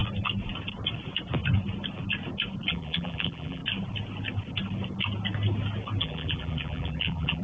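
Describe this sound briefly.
White-nosed coati chewing fruit.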